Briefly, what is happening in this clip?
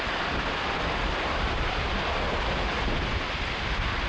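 Shallow river rushing over rocks, a steady roar of water with wind buffeting the microphone.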